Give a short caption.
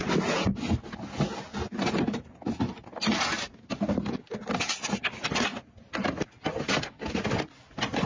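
Plastic organizer bins and items being handled and set down, a run of clacks and knocks.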